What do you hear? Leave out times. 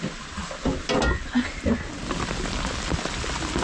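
Rain falling, with many sharp individual drop hits over a steady hiss.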